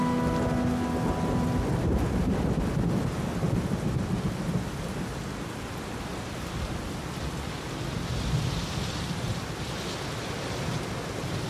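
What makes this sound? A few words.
thunderstorm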